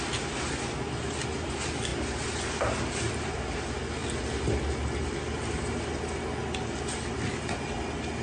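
Steady low background hum, with a few faint knocks and clicks about two and a half, four and a half and seven and a half seconds in as raw beef is pulled apart by hand on a cutting board.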